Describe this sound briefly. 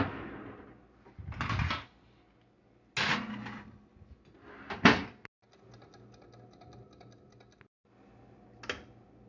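Kitchen handling noises: a metal griddle pan clattering and scraping as it is put into an electric oven.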